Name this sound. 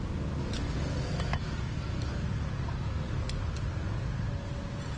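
cleaver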